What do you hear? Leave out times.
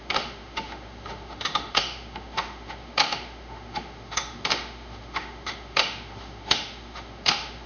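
Ratchet wrench clicking in short strokes as a nut on a TH350 transmission case is worked loose.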